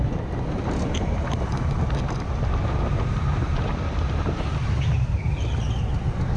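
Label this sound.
go-kart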